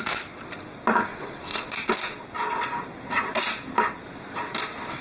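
A small clear plastic iPod Shuffle box being handled as its pull-tab seal is pulled: scattered short plastic clicks and crinkles, in small clusters a second or so apart.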